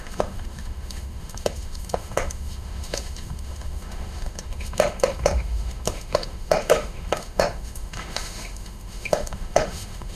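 Hands working damp clay-and-chalk paste: irregular sharp clicks and taps with soft handling noise, coming thickest about halfway through.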